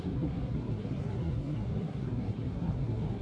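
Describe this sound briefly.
Steady cabin noise of a Boeing 737NG in flight on descent: the even rush of airflow and the CFM56-7B engines, heaviest in the low end, with a faint steady hum running through it.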